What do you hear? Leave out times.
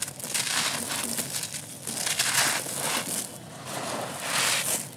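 Dry, porous grey concrete blocks crushed by hand, the crumbs and dust pouring onto a heap of crushed concrete.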